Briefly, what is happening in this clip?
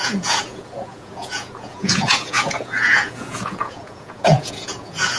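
Low-level background noise from several video-call microphones, with scattered faint clicks, rustles and a few short sounds that may be breath or voice.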